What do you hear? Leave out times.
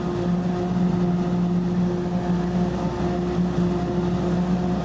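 Self-propelled forage harvester chopping standing maize for silage and blowing it into a trailer pulled alongside by a tractor: a steady engine and chopper drone with a strong, even hum that does not change.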